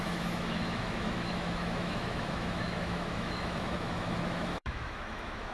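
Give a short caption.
Passenger train rolling past on the rails as it accelerates, a steady rumble with a low hum.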